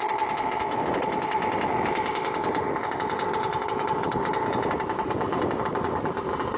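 Small two-stroke gasoline engine of a 1/5-scale Losi 5ive-T RC truck, an OBR 47cc, running steadily at idle with an even, rapid firing beat.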